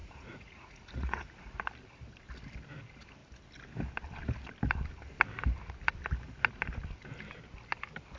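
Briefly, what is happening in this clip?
Kayak being paddled: the paddle dips and splashes and water slaps against the hull. This comes through the deck as frequent, irregular sharp knocks over a steady low rumble.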